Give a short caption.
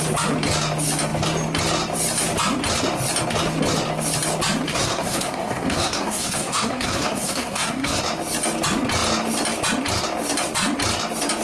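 1913 Stickney 1 3/4 HP hit-and-miss gas engine running with its flywheels spinning, giving off a rapid, even metallic clatter.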